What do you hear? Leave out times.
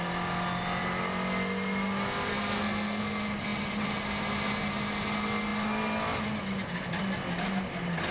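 McLaren 650S GT3 race car's twin-turbo V8 heard from inside the cockpit, running hard on track. The engine note climbs steadily as the car accelerates.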